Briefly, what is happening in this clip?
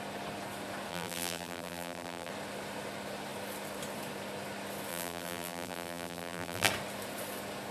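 Flat rice noodles being stirred and tossed in a nonstick pan with a wooden spatula over a steady hum.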